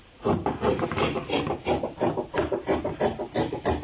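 Fabric scissors cutting through blue woven cloth on a wooden table: a quick run of rasping snips, about three or four a second, starting about half a second in.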